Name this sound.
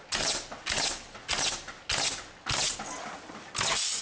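pneumatic stapler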